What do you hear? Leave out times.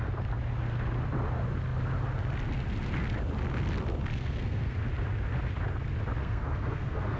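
Motorcycle riding at speed, with wind buffeting the microphone over the engine running steadily underneath.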